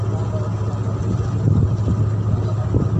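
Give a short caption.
Marine diesel engine running steadily, a low even hum with a few brief swells.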